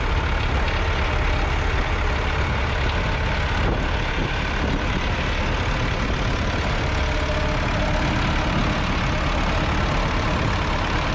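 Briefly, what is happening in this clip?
Massey Ferguson 165's 3.5-litre four-cylinder diesel engine running steadily under load as the tractor pulls a plough.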